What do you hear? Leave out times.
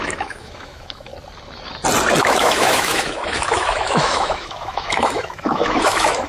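Shallow pond water splashing and sloshing in irregular bouts as fish are caught and handled by hand.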